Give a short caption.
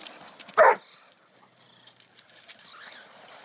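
A Doberman barking in short single barks, about five loud ones spread out with pauses between, while it chases an RC car.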